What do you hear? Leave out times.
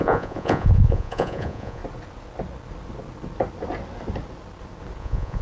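Small bench vise being tightened on a piece of brass sheet: scattered metallic clinks and clicks from the vise handle and screw, with a couple of dull knocks.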